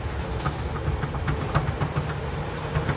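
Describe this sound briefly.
Heavy demolition machinery working: a steady engine rumble with a constant whine over it, and repeated clatter and cracking of material being broken.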